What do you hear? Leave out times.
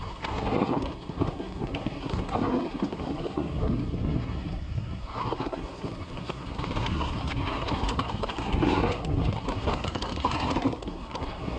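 Mountain bike descending a rocky trail at speed: a continuous clatter of tyres over loose stones and the bike rattling over bumps, under a rumble of wind on the camera microphone.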